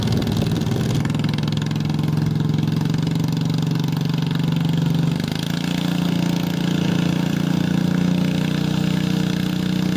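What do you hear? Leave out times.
Garden tractor engine working under load while pulling a weight-transfer sled.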